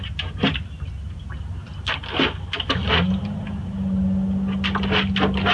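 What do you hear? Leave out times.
A puppy's paws slapping and splashing in rainwater pooled in a plastic garbage can lid: quick runs of wet taps and splashes, with pauses between.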